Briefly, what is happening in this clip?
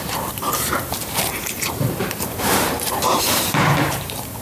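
A man biting into and chewing a mouthful of burger: faint, scattered wet mouth clicks and smacks.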